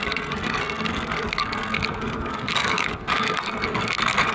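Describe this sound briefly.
Vehicle engines running steadily, with a low hum under a noisy wash and frequent short knocks or bumps on the microphone.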